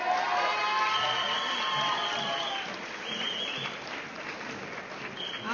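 Audience applauding, with cheering over the first few seconds.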